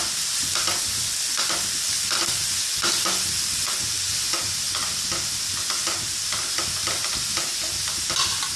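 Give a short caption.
Chopped onions sizzling as they fry in mustard oil in a non-stick pan.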